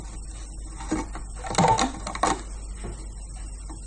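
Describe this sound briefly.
Rubber loom bands being stretched and hooked onto the pegs of a plastic loom: light clicks and taps.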